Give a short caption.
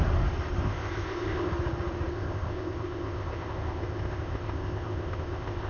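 Motorcycle engine running steadily under way.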